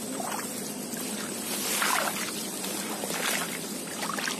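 Footsteps pushing through tall wet marsh grass, with the stems swishing and rustling against the body; a few louder swishes come about two and three and a half seconds in.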